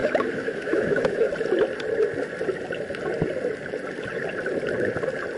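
Water gurgling and bubbling, muffled as heard underwater, with scattered clicks.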